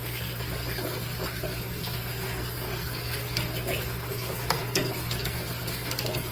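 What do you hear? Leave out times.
Steady running-water noise over a low steady hum.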